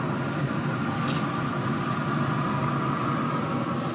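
Steady whirring hum with a constant whine from the combustion fan of a Pit Boss Pro Series wood-pellet smoker-grill running at cooking heat. The hum gets a little quieter near the end.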